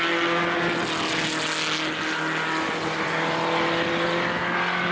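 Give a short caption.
Several historic single-seater racing car engines (Formula 3, Formula Opel and Formula Ford types) running at race speed, the notes overlapping and rising and falling in pitch with gear changes and throttle.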